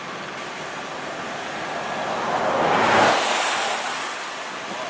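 A vehicle passing on the road: tyre and engine noise that swells to a peak about three seconds in and then fades away, over a steady background hiss.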